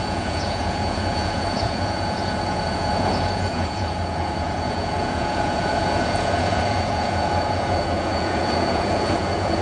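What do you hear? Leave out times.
Diesel locomotive engine running close by.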